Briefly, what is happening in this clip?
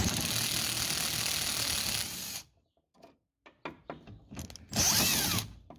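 Cordless drill-driver with a socket running in two runs on the door-handle retaining nuts.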